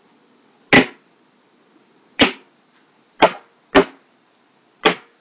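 A plastic bleach jug beaten with a stick as a drum, six sharp strikes at uneven gaps that come closer together in the second half. This is the percussion accompaniment of a baguala.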